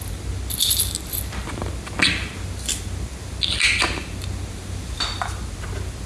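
A few sharp, light plastic clicks and taps from a small clear plastic cup of sequins being handled and tipped out over a slime dish, with quiet handling rustle between them.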